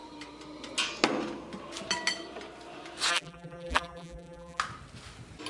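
Several sharp metallic clinks and knocks, one with a short ringing, as a metal baking tray is pushed into a small electric toaster oven.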